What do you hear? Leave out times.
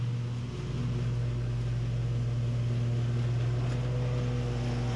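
Riding lawn mower's engine running steadily while mowing, a continuous low hum whose upper tones fade and return a few times as the mower moves across the lawn.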